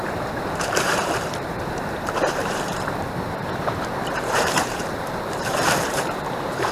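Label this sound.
river water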